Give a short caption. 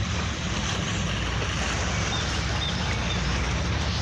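Low, steady engine rumble of a river ferry idling at the landing ramp, with a faint even hiss over it.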